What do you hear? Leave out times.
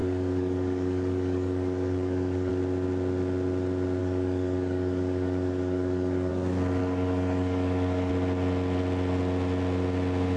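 Titan Tornado light aircraft's engine and propeller droning steadily in flight, heard from inside the cockpit.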